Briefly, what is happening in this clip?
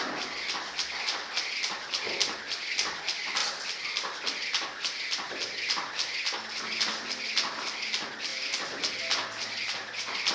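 Speed rope doing double-unders: the rope whirring round and slapping the floor in a fast, even rhythm of sharp ticks that never breaks.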